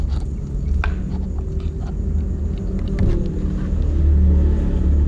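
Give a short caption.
Two kittens chewing and crunching on a piece of cooked fish, with many small wet clicks and ticks.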